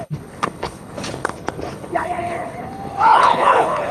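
Low cricket-ground ambience broken by a few sharp clicks, one clearly louder about one and a half seconds in. Near the end come distant voices calling out.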